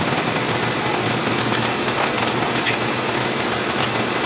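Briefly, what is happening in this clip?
Steady low hiss of background noise.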